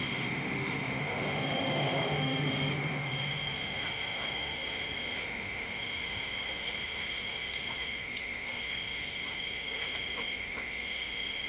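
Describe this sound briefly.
Crickets chirping in a steady chorus.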